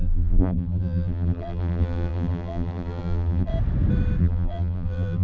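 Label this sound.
variometer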